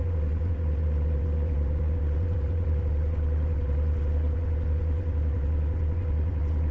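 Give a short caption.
Narrowboat's engine running steadily while under way: an even low drone with a steady hum above it.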